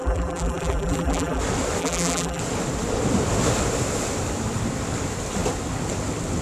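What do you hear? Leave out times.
Sea waves surging and breaking against a rocky shore: a continuous rush of surf that swells and ebbs, with a couple of sharper splashes.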